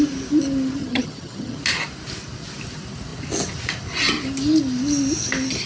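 Metal fork and spoon clinking and scraping against a plate while fried rice is eaten, with a few sharp clicks, the loudest about one and a half seconds in. Twice a low wavering hum rises and falls underneath, once near the start and again about two-thirds through.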